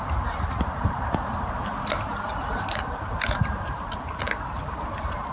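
German shepherd mouthing and biting into a whole raw chicken: wet chewing with a handful of sharp crunching clicks, the loudest four spread through the middle.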